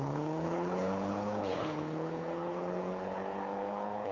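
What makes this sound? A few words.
car exhaust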